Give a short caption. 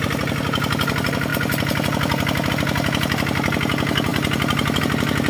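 Single-cylinder diesel engine of a two-wheel walking tractor running steadily under load as it drags a leveling board through flooded paddy mud.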